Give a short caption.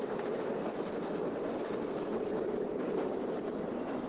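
Bobsled roller coaster car running along its open trough track, a loud, steady rolling rumble.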